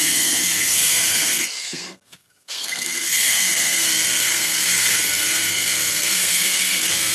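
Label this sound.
angle grinder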